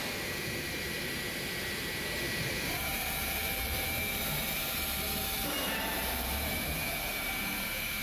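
Corded electric rotary polisher running with its foam pad pressed against a truck's painted body panel, buffing the paint: a steady motor whine over a rushing pad noise, the whine growing stronger about two and a half seconds in.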